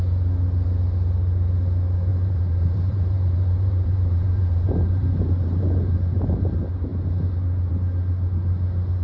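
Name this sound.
diesel locomotive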